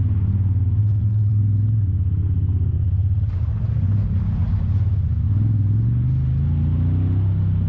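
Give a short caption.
Honda Talon 1000R side-by-side's parallel-twin engine running under way on a trail.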